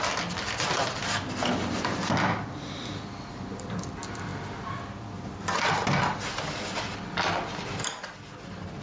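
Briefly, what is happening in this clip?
Hand screwdriver turning self-tapping screws into a foam and plastic model plane wing: scratchy creaking and rubbing with small clicks, pausing briefly a couple of times.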